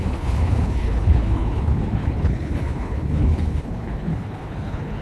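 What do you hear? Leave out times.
Steady low rumble of city street traffic.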